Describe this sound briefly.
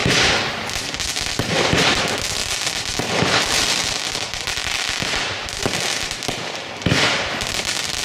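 Compound firework cake firing: a rapid, uneven run of shots and bangs over a steady hiss from the burning effects.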